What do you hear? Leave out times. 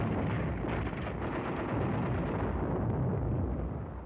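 Battle sound on a 1940s film sound track.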